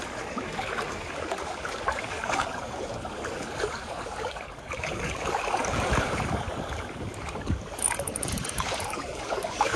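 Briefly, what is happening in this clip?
Steady lapping of water against a rocky shoreline.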